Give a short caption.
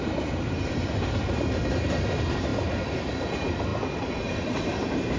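Union Pacific freight train's covered hopper cars rolling past, a loud steady rumble with wheels clicking over the rail joints.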